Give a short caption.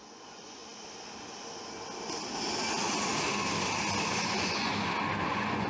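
East Midlands Trains Class 222 Meridian diesel multiple unit approaching and passing beneath at speed.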